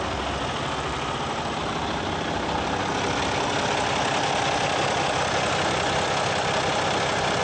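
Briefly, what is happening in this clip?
Cummins ISX15 inline-six diesel engine of a 2014 Kenworth T660 idling steadily with the hood open, right after being started.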